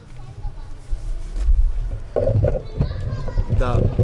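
Low rumbling wind and handling noise on a handheld camera's microphone, with irregular knocks in the second half.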